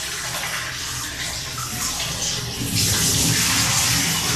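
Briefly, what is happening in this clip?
Kitchen tap running into a stainless-steel sink as raw chicken pieces are rinsed under it by hand, the splashing rising and falling.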